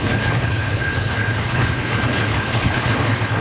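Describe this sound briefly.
Double-stack intermodal well cars rolling past at speed: a loud, steady rumble and rattle of steel wheels on rail, with a steady high tone running over it.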